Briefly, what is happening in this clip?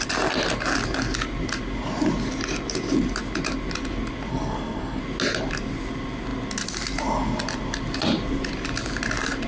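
Plastic 3x3 Rubik's cube turned by hand, its layers clicking and clacking irregularly as each move snaps into place, with a few louder clacks scattered throughout.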